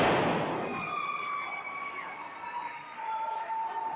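A wrestler slammed onto the wrestling ring's canvas-covered mat: one heavy, loud thud with the ring boards rattling and ringing on for about a second. Voices from the crowd shouting follow.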